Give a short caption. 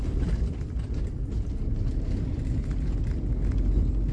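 Steady low rumble of a vehicle travelling along a road.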